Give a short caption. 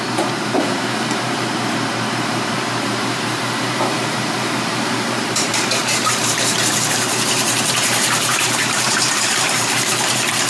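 Wire whisk beating eggs in a stainless steel bowl.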